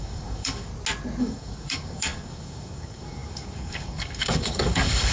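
Ratchet and 24 mm deep socket on a gearbox reverse light switch: four sharp metallic clicks in two pairs, then a jumble of metal clinks and rattling near the end as the tool is taken off the switch.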